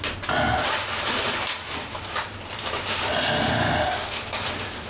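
Thin plastic drop-cloth sheeting rustling and crinkling as it is handled and pressed up against the ceiling, in two stretches, about half a second in and again near four seconds.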